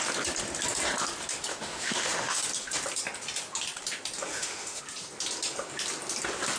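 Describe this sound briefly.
Footsteps on the floor of an anthracite coal mine tunnel with water dripping and splashing, an irregular patter of sharp clicks and splashes.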